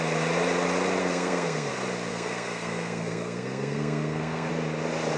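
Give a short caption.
Off-road rally truck's engine revving as it works through deep mud, the pitch rising and falling with the throttle.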